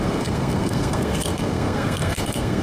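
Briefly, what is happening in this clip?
Small sharp clicks of a camcorder's circuit-board parts being pried and pulled by hand, a handful of separate ticks spread out.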